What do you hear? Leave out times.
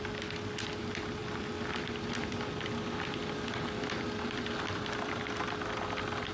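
Model freight train rolling slowly past: faint, irregular clicking of its wheels over the track joints, with a steady hum underneath.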